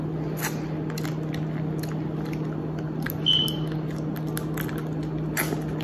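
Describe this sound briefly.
A plastic duck sauce packet being bitten and pulled at to tear it open.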